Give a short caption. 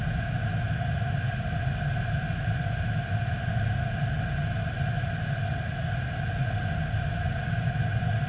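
Airbus A320 cockpit noise in flight: a steady low rumble of airflow and engines, with two steady higher hum tones over it.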